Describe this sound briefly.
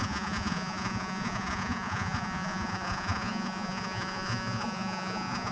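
Pulling tractor's diesel engine running flat out under heavy load as it drags the weight sled down the track, a loud steady run with a thin high whine above it.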